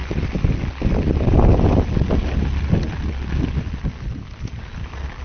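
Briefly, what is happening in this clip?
Rain falling with gusts of wind buffeting the microphone.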